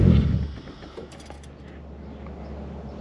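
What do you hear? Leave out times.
Two start attempts on a Honda Civic's swapped G23 VTEC four-cylinder engine.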